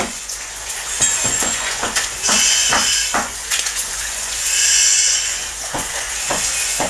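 Fire burning inside a room, crackling with irregular sharp snaps and pops. Over it, a hiss swells for about a second every two to three seconds, like firefighters' breathing apparatus with each breath.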